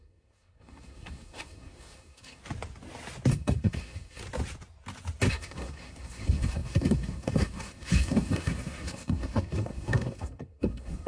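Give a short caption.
A person moving about and getting up in a van's cab: a seatbelt being released, clothing rustling and things being handled, with a string of knocks and thumps.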